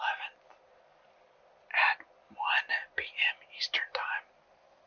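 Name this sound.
whisper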